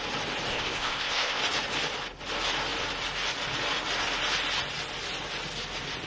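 A ground spinner (chakri) firework burning in a puddle of water, hissing steadily as it spins and throws sparks. The hiss breaks off for a moment about two seconds in.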